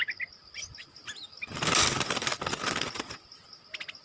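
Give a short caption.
Bulbuls chirping and warbling in short phrases, the caged decoy and a wild bird perched just above it calling back and forth, over a steady high insect drone.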